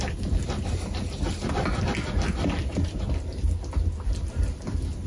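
Spatula stirring thick corn pudding batter in a glass casserole dish: faint, irregular scraping and clicking strokes over a steady low hum.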